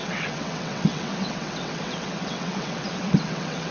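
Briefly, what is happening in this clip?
Duck quacking.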